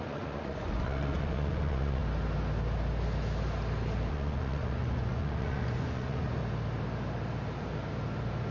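A vehicle engine running steadily with a low, even rumble. It sets in suddenly about half a second in and cuts off abruptly at the end.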